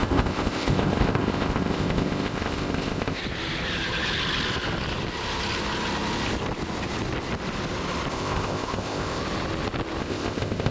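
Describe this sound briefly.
Onboard sound of a racing kart at speed: its engine runs continuously, the note rising and falling, under heavy wind noise on the microphone.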